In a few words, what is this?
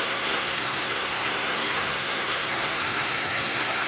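stream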